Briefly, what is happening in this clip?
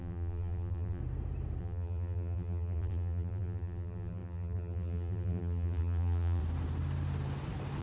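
Vehicle engine running steadily at low revs while driving.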